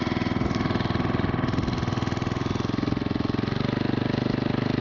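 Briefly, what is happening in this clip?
Single-cylinder 5 hp Briggs & Stratton lawnmower engine driving a homemade motorized bicycle, running steadily under way.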